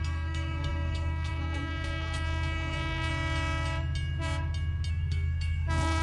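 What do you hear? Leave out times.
Train approaching, its low rumble growing steadily louder.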